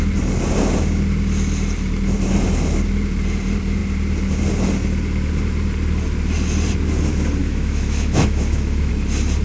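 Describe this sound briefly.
Suzuki B-King motorcycle's inline-four engine running steadily at low revs while the bike creeps along at walking pace.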